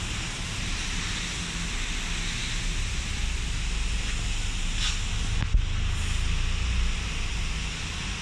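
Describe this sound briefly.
Steady background noise with a low rumble and a hiss.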